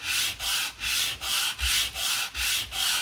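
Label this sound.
sanding block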